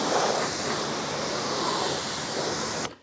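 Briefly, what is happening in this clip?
High-pressure water jet from a BTALI 4 HP commercial pressure washer, fired through the green medium-spread nozzle onto a car's body panels and wheel arch.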